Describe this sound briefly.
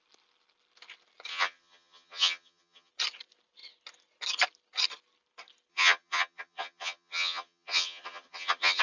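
Spoon scraping and knocking against an aluminium kadai as a thick cauliflower curry is stirred.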